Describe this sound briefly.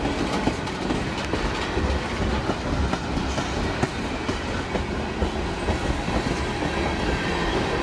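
A Norfolk Southern freight train's tank cars rolling past close by: a steady, loud rolling noise with scattered clicks from the wheels.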